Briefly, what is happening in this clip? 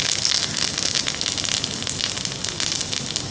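Jalebi batter sizzling and crackling as it deep-fries in hot oil in a miniature wok.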